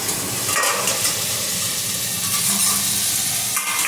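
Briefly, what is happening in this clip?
Ridge gourd, potato and onion frying in hot oil in a karahi, sizzling steadily while being stirred, with a few scraping strokes against the pan.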